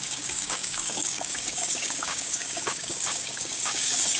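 Hot oil sizzling steadily around double-battered vegan chicken cutlets frying in a pan, with frequent small crackles and pops.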